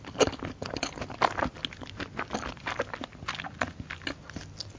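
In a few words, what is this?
chewing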